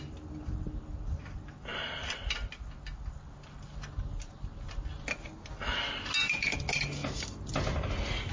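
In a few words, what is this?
hand tools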